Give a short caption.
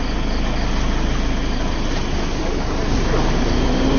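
Steady low outdoor rumble, like engine or traffic noise.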